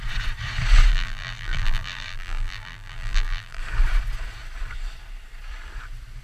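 Skis hissing through powder snow in a run of turns, each turn a surge of hiss, over a steady low buffeting of wind on the microphone. It gets quieter over the last couple of seconds.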